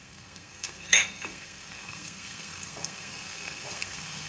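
Finely chopped garlic sizzling in hot oil in a kadai, the frying hiss slowly building, with a short knock about half a second in.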